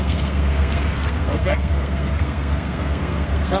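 Walk-in freezer evaporator fans running: a loud, steady low rumble of moving air.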